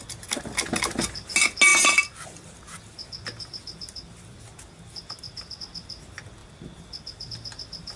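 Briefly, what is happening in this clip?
Metal tools clinking and scraping on a scooter engine's casing as it is dismantled.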